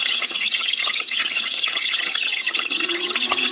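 Mustard oil heating in an iron karahi over the fire, a steady sizzling hiss with small crackles as it comes up to frying heat. A short low hum joins in about two and a half seconds in.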